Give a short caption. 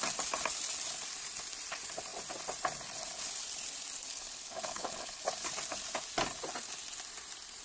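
Sliced bitter gourd sizzling steadily in hot oil in a nonstick frying pan, with repeated clicks and scrapes of a utensil stirring it against the pan.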